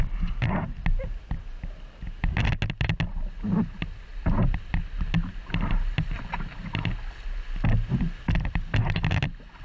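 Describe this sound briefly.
Kayak running a shallow river rapid: irregular paddle splashes and water slapping the hull over rushing water, with a low rumble of wind on the microphone.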